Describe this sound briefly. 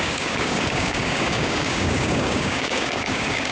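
Wind buffeting the camera microphone as an electric mountain bike rolls along a dirt trail strewn with pine needles, the knobby tyres rumbling over the ground, with small scattered ticks and rattles from the bike.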